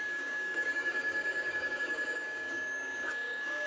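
Anycubic i3 Mega 3D printer at work, its stepper motors whining in rising and falling pitch as the print head moves, over a steady high tone. About a second in, a rapid pulsing runs for about a second and a half.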